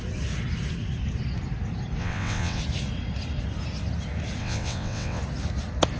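Steady low outdoor rumble, then near the end three quick sharp slaps as bait-covered hands are clapped together to knock off sticky dough.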